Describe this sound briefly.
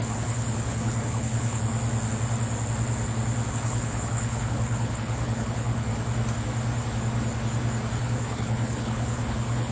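Steady low machine hum, unchanging throughout, with a constant high-pitched buzz above it.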